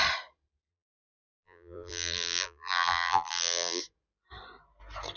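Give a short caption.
A person's loud, breathy gasps and exhalations close to the microphone, a run of about four.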